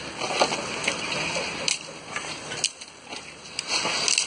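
Soft, wet squishing of masala-coated raw quail meat being torn apart by hand against a knife blade, with a few sharp clicks.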